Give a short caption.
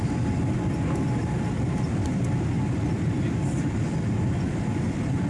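Steady cabin noise of a Boeing 787-8 in flight, heard from a window seat: an even low rumble of engines and airflow.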